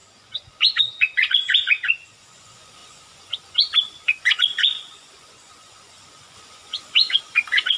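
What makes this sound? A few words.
bulbul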